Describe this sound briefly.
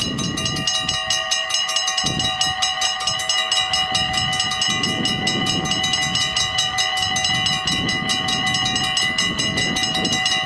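Level-crossing warning bells at a Dutch AHOB crossing starting up and ringing rapidly, the crossing's warning that a train is coming, over wind noise on the microphone.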